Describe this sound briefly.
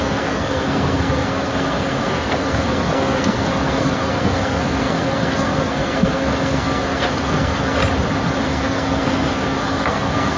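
Bucket wheel excavator running, its wheel turning and buckets cutting into the bank: a steady mechanical noise with a constant hum, and occasional sharp knocks.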